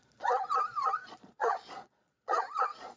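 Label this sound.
dog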